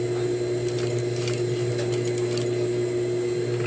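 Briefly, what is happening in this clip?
Juki industrial sewing machine running with a steady hum while stitching fabric over a cardboard guide.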